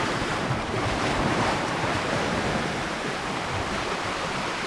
Sound effects > Natural elements and explosions
250816 034008 PH Sea waves VS concrete terrace
Sea waves versus concrete terrace. I made this recording early in the morning, from the window of a transient house located in Wawa, on Tingloy island, in Batangas province, Philippines. One can hear the sea waves lapping, hitting and splashing on the concrete terrace of the house in the night. Recorded in August 2025 with a Zoom H5studio (built-in XY microphones). Fade in/out applied in Audacity.